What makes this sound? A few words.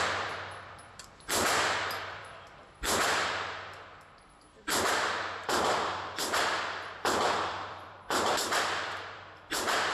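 pistol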